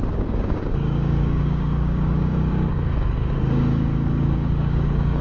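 2020 Indian Challenger Dark Horse's 1768 cc liquid-cooled V-twin running at road speed, heard from the rider's seat with wind rush. After a cut about half a second in, the engine settles into a steady hum, and its note drops a step a little past halfway.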